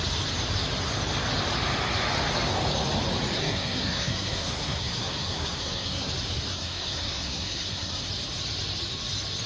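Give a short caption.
Outdoor road ambience.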